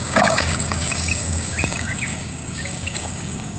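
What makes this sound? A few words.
insects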